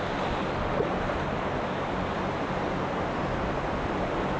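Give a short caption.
River water rushing steadily over rocks in a slot canyon.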